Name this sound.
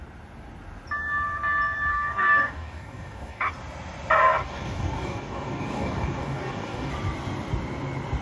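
light rail train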